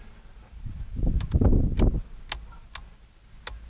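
A person climbing into the back of a van, with low bumps and shuffling about a second in, then a string of sharp clicks, about seven, from small switches being flipped to turn on the interior lamps.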